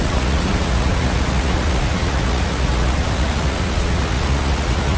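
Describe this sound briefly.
Rain falling steadily: an even, unbroken hiss with no thunder and no separate drops standing out.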